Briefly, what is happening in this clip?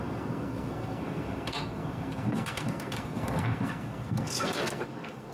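Small sounds of a person at a desk: several sharp knocks and clicks of objects being handled and a chair shifting as he gets up.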